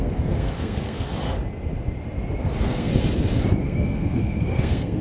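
Steady low rumble of airflow buffeting the microphone of a paraglider in flight. A faint thin high tone comes and goes.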